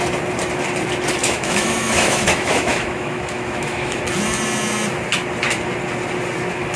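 Small clicks and scraping of plastic phone parts as a replacement battery is fitted into an Oppo A5S's frame and the phone is handled, over a faint steady hum.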